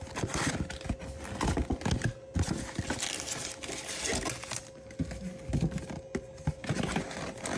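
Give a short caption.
Cardboard Topps Chrome monster box being torn open and its foil card packs tipped out onto a stone countertop.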